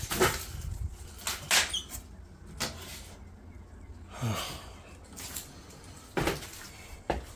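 A handful of separate knocks and bumps, about five spread over several seconds, the loudest a sharp knock a little under two seconds in, over a low rumble.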